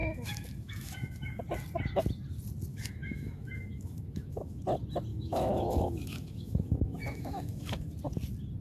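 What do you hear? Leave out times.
Backyard chickens clucking and calling in short bursts at close range.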